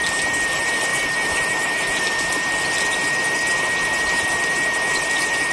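Heavy rain pouring steadily onto palm fronds, potted plants and a gravel yard: a dense, even hiss. A faint steady high tone runs under it.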